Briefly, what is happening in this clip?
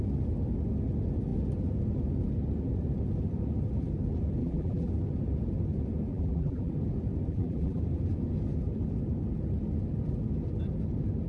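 Steady low rumble inside the cabin of an Airbus A319 rolling on the ground, its engines and wheels at an even setting with no spool-up.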